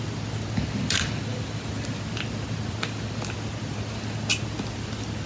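A few small, sharp clicks and taps from handling a small plastic perfume sample vial, the loudest about a second in.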